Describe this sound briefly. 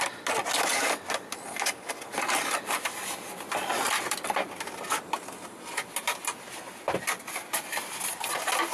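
Scissors snipping through a plastic milk carton, a run of irregular sharp snips with the thin plastic crackling as it is cut and handled.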